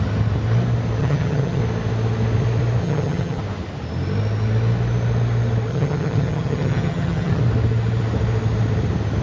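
Motorboat engine running steadily with a high whine over it, easing off briefly about three and a half seconds in and then picking up again.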